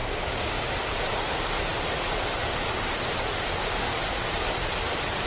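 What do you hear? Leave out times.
Steady rush of water from a small cascading waterfall and stream over rocks.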